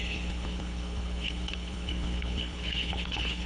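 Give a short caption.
Steady electrical hum, with a few faint clicks and smacks scattered through it.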